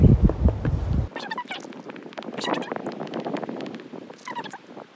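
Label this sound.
animal calls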